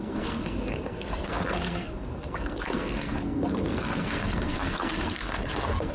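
A hooked chub splashing in the water as it is played in, with scattered clicks and rustles.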